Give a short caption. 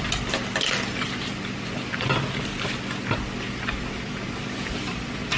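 Close-up eating sounds: chewing and mouth clicks, with irregular crackles as a plastic-gloved hand tears food apart on a plate, over a steady low hum.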